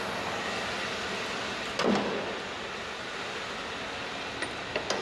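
3.6-litre Pentastar V6 idling steadily, with a sharp knock about one and a half seconds in and a loud bang right at the end as the hood is slammed shut.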